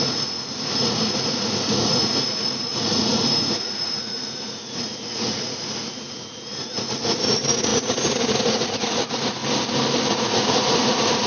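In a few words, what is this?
jet turbine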